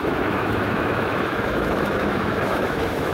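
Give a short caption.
Steady wind rush buffeting the microphone of a camera riding along on a moving electric scooter.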